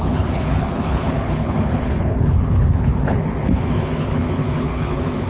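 Steady low background rumble with a faint hum, and one sharp click a little past the middle.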